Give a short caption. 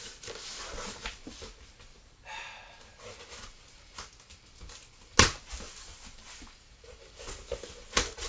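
Cardboard shipping box being opened and handled: a long, irregular run of scrapes, knocks and rustles of cardboard.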